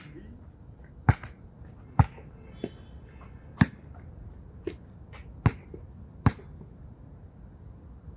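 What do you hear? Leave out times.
A basketball bouncing on an outdoor court.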